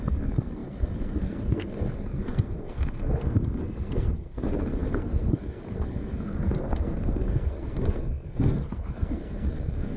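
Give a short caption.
Mountain bike descending rocky singletrack at speed: wind buffets the microphone while the tyres crunch over loose rock and gravel. The bike knocks and rattles over the bumps throughout.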